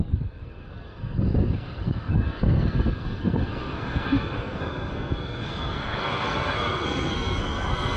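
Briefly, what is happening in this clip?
Jet airliner flying low overhead.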